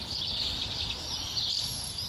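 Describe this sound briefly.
Common swifts and house martins calling: many short, shrill, high-pitched calls repeated throughout.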